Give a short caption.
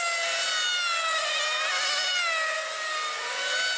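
Several 1/8-scale 4x4 nitro radio-controlled racing cars lapping the circuit, their small glow-fuel engines running at high revs. The pitch rises and falls over and over as the cars brake and accelerate, and more than one engine is heard at once.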